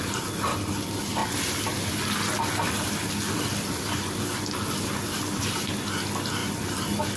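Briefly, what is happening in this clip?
Wire whisk stirring hot caramel in a stainless steel pan, melting in a lump of butter: a steady sizzle of the bubbling sugar with scattered light clicks of the whisk against the pan.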